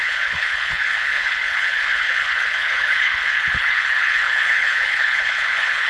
Simpson Park Lake, Valley Park, Missouri, USA - Fishing Boat Electric Motor
Underwater hydrophone recording of fishing boat starting its electric motor and passing.